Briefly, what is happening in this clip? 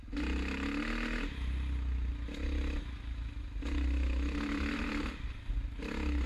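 A motor vehicle's engine running and repeatedly speeding up and easing off, with clattering and rattling mixed in and a heavy low rumble throughout.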